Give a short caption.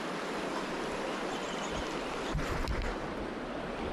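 River current rushing steadily around a wading angler.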